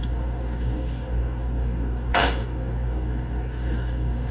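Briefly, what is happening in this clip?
A hand-held lemon squeezer worked over a blender cup of smoothie.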